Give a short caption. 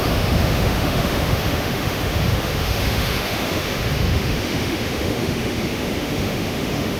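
Ocean surf breaking, with wind buffeting the microphone.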